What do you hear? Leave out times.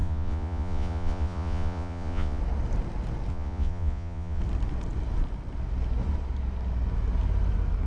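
Adventure motorcycle running at road speed, a steady low engine rumble with wind on the microphone.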